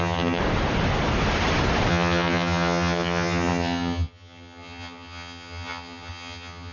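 Ocean surf breaking, a steady rushing wash that fades out and stops about four seconds in. After that only faint, soft washes of small waves remain.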